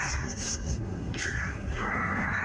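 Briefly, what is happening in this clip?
Ferry's engine running steadily with a low rumble on deck.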